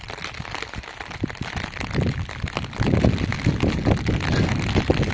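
Water splashing and sloshing as things are washed by hand in a shallow metal tray, with an uneven low rumble that grows louder about two seconds in.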